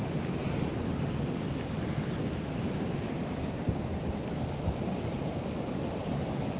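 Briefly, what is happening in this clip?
Steady rushing of a small mountain river.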